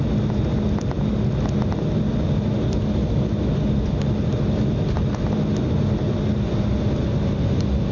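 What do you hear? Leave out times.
Cabin noise aboard an Embraer E190 taxiing: its General Electric CF34-10E turbofans run at taxi power as a steady low hum with a faint high whine, over a continuous low rumble.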